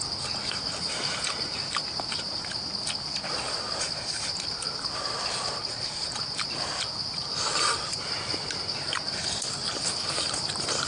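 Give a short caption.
Steady high-pitched drone of insects calling in the forest.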